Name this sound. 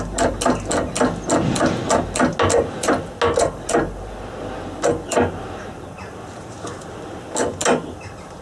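metal tapping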